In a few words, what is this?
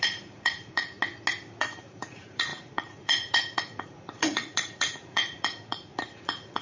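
pressure cooker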